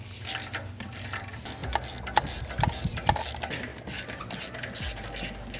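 Socket wrench with a 14 mm spark plug socket on an extension loosening spark plugs: irregular short metal clicks and scrapes of the tool at work.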